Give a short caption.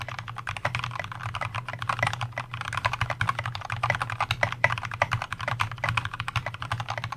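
Fast continuous typing on a custom 60% mechanical keyboard with lubed Gateron Milky Brown tactile switches, an aluminium plate, PBT keycaps and a walnut wood case: a dense stream of keystrokes.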